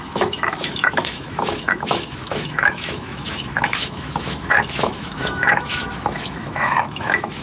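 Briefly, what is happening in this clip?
Stone roller (nora) crushing and grinding green chillies and cumin seeds on a flat stone grinding slab (shil-nora): repeated gritty scraping strokes and knocks of stone on stone. The grinding comes in two spells.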